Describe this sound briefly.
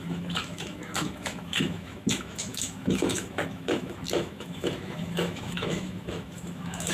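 Two people eating homemade noodles with a spoon and fork at close range: chewing and mouth sounds.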